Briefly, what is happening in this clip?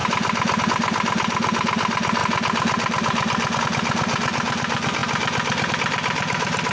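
Multicar M22's air-cooled two-cylinder diesel engine running steadily on the ground outside its vehicle, an even chugging with a thin steady whine over it.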